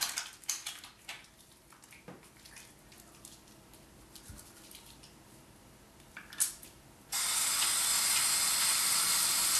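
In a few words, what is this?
faucet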